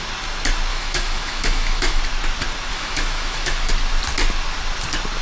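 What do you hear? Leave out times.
Computer mouse clicks.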